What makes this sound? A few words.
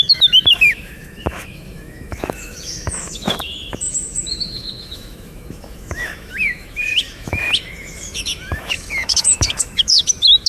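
birds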